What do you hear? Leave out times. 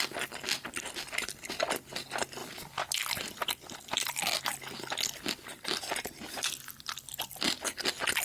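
Close-miked crunching and chewing of food in the mouth: an irregular, rapid run of sharp crunches and bites.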